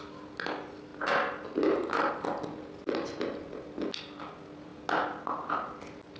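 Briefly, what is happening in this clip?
Close-miked crunching of hard, brittle white sticks being bitten and chewed.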